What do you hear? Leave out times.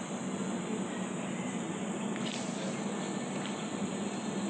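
Steady outdoor ambience: an even hiss with a constant high-pitched drone, broken by scattered brief chirps and ticks.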